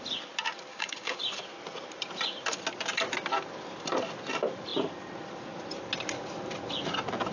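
Scattered clicks and knocks of hard plastic and metal as a powertrain control module on its metal bracket is pushed and slid back into its mount in the engine bay, loudest around the middle. Short high chirps sound now and then behind it.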